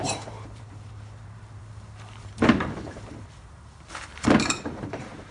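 Heavy stainless-steel throwing knives striking a ballistics-gelatin target backed by plywood: two sharp impacts about two seconds apart.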